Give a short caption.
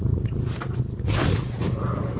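Tabby cat purring steadily close to the microphone.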